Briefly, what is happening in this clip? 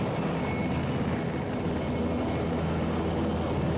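Aircraft engines running steadily: a loud, continuous drone with several held tones over a haze of engine noise.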